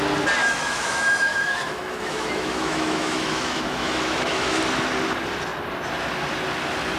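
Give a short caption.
City street traffic noise: a steady wash of passing cars and engines.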